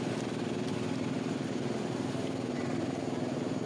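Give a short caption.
Steady low outdoor background hum.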